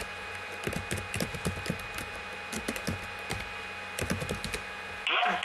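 Computer keyboard being typed on: irregular runs of clicking keystrokes, heard over a voice-chat line with a faint steady hum underneath.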